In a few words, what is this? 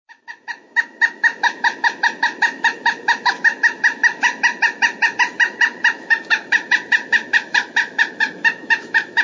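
woodpecker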